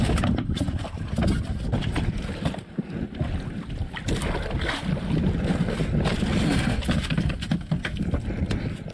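Wind buffeting the microphone on a small outrigger fishing boat at sea, with irregular sharp knocks and clicks.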